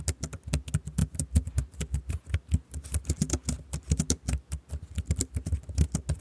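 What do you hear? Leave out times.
Fast, continuous typing on a computer keyboard, a rapid stream of key clicks.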